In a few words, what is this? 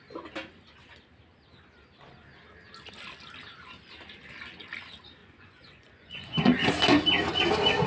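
pouring water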